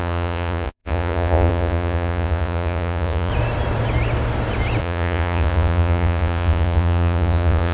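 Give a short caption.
Outdoor ambience: a steady low rumble with a few faint, short bird chirps.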